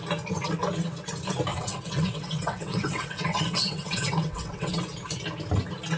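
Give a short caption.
Water running and splashing in the wash tub of a Midea twin-tub washing machine.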